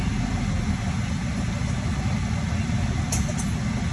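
Steady low rumble of a car's engine and running gear, heard from inside the cabin.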